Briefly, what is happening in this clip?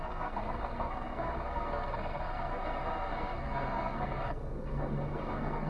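Car radio speech playing inside a car cabin, a voice talking almost without pause, over a steady low rumble from the idling car and traffic.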